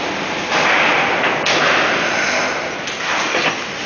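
1951 Hütter freight elevator arriving at the floor: a rush of mechanical noise about a second in that ends in a sharp click, then a few knocks and clatters near the end as the hinged shaft door is opened.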